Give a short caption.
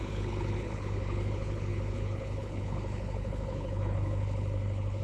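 JCB 3DX backhoe loader's diesel engine running steadily as the machine works its front loader bucket.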